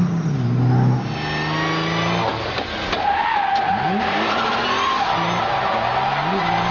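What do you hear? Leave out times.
Nissan 200SX's swapped-in VR38DETT twin-turbo V6 revved hard while drifting, its pitch swinging up and down over the noise of skidding tyres.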